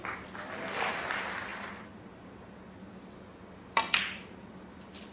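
Sharp clicks of snooker balls being struck: two close together about four seconds in and a lighter one near the end, over a soft swell of background noise in the first two seconds.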